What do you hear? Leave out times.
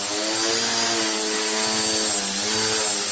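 Small electric RC plane's Turnigy 2204-14T brushless outrunner motor and propeller holding a nose-up hover, a continuous buzzing drone whose pitch keeps rising and falling as the throttle is adjusted to hold the plane in place. A thin steady high whine sits above it.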